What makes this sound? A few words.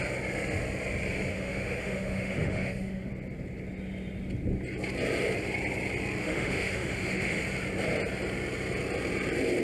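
fire hose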